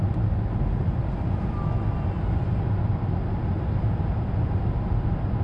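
Steady low rumble and hiss of an Airbus A220-300 heard from inside its cabin.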